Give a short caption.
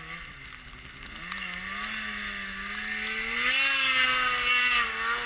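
Snowmobile engine revving on a steep snow hill climb, its pitch rising and falling with the throttle.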